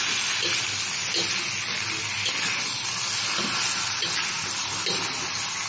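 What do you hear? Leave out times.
Raw chicken pieces sizzling as they are stir-fried in a wok.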